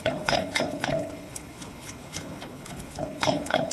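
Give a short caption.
A silicone spatula stirring berries and sugar in a metal saucepan.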